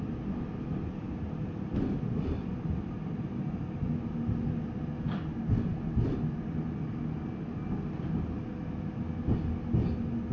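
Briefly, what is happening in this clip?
Running noise of a TW6000 light-rail car at speed, heard from inside the car: a steady low rumble of wheels on track, with a thin steady whine and scattered sharp clacks as the wheels pass over the rails.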